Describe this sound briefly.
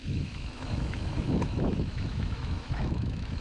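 Wind buffeting the GoPro's microphone as a mountain bike descends a dirt flow trail at speed, with tyre and frame noise surging unevenly over bumps and turns.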